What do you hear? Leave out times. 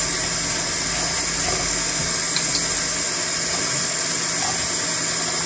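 Kitchen faucet running steadily into a stainless steel sink, the stream splashing over a whole raw bird being rinsed by hand.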